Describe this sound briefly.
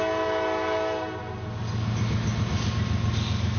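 CSX GE diesel freight locomotives approaching and passing with a steady low engine rumble and wheels on the rails.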